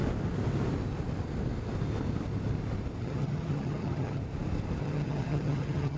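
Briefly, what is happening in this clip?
Motorcycle engine running at road speed, mixed with heavy wind rush on the microphone.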